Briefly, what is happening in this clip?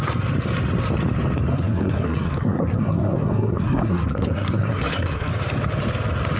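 Honda motorcycle engine running steadily at riding speed on a rough dirt road, with a few short knocks and rattles from the bumpy surface.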